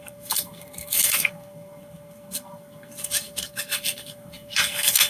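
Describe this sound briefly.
Pages of a small spiral-bound paper notepad being flipped and handled, in several short crisp rustles.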